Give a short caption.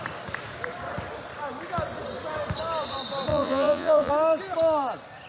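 Basketball bouncing on a hardwood gym floor amid spectators' voices, echoing in a large hall.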